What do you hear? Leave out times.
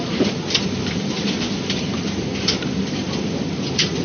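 Passenger train running along the track, heard from inside the carriage.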